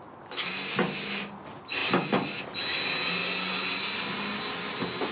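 Cordless drill-driver backing out a Phillips screw from a steel pickup tailgate: two short bursts, then a steady run of about two and a half seconds with a high whine.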